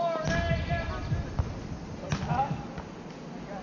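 A volleyball being hit by players during a rally: two sharp slaps about two seconds apart.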